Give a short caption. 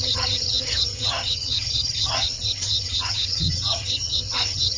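Insects chirping.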